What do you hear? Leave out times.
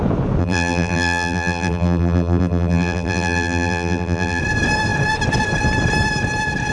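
Wind rushing over the microphone on a moving bicycle.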